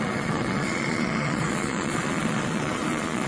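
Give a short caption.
Electric mixer grinder running at a steady speed, its blades whirring through papaya pulp and liquid in the plastic jar as the juice is ground.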